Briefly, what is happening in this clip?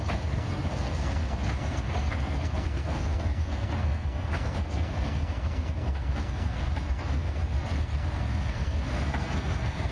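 Freight wagons rolling past: a steady low rumble of steel wheels on the rails with repeated clicks as the wheels cross rail joints.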